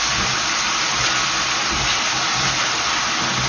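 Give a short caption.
Ground meat frying in a stainless steel skillet: a steady sizzle.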